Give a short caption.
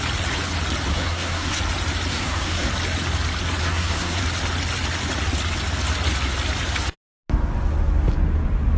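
Steady rushing noise of running water at a stony garden fish pond.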